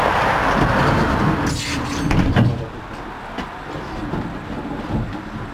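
EGT6 tram running along the track, heard from the driver's cab: steady rolling noise with a low motor hum. A louder rattle comes about one and a half to two and a half seconds in, after which the running noise is quieter.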